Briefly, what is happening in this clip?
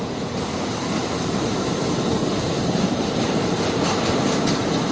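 New York City subway rail adhesion train rolling past the platform on steel wheels.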